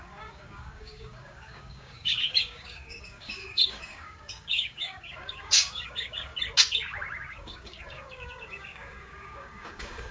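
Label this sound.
bird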